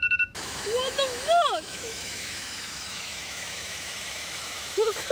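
A brief rapid buzz, then a steady static-like hiss that lasts about five seconds, with a voice rising and falling over it a second or two in.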